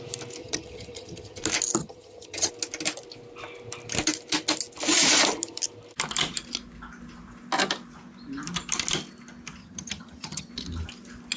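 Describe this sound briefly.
Metal needles and latches of a domestic knitting machine clicking as stitches are lifted and moved by hand with a transfer tool, in an irregular patter of small clicks.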